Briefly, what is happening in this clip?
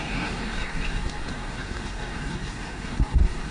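Enduro dirt bike ridden slowly over rough ground, its engine running steadily at low revs.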